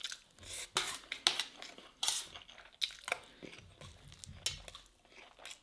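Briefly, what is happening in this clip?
Close-miked eating: fingers picking apart grilled masgouf fish and rice on a metal serving tray, with a spoon clinking and scraping on the metal and chewing in between. Irregular small clicks and taps, a few of them sharp.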